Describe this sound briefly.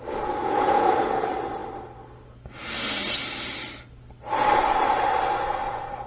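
A man taking slow, deep calming breaths: two long, louder out-breaths blown through pursed lips alternate with two shorter in-breaths, with short pauses between.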